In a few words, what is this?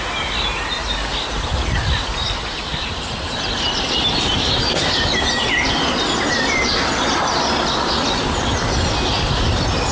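bird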